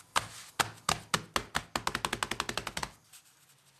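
Hands patting and pressing two flatbreads laid together on a stone countertop: a run of knocks and taps that quickens into a fast patter and stops about three seconds in.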